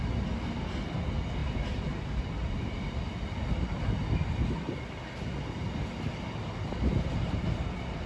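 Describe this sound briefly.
Container freight train's wagons rolling past, a steady rumble of wheels on rail with occasional knocks.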